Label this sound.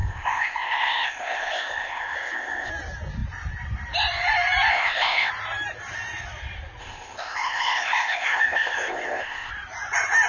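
rooster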